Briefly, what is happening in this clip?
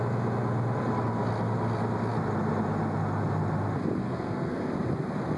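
Fishing boat's engine running under way, with wind buffeting the microphone and water rushing past from the wake.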